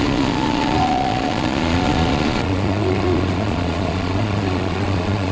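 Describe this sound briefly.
Steady mechanical hum and hiss of aquarium-hall equipment: ventilation and tank pumps.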